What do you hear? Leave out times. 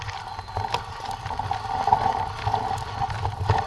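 Mountain bike ridden over a stony dirt trail: steady tyre and riding noise with a low rumble, and frequent sharp clicks and rattles from the bike jolting over stones.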